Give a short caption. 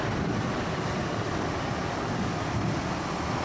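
Heavy trucks' diesel engines running as the trucks drive past, over a steady wash of traffic noise.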